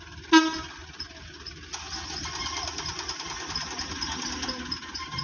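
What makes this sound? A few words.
truck horn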